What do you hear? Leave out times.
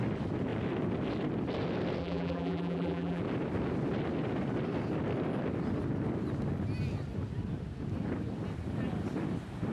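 Wind buffeting the microphone in a steady, fluctuating rumble, with small ocean waves breaking on the shore.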